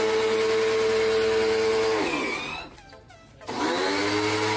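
Black + Decker electric pressure washer running with a steady motor whine and spray hiss while spraying soapy water through its foam bottle. About two seconds in the motor winds down to a stop as the trigger is released, then about a second later it starts up again and runs steadily.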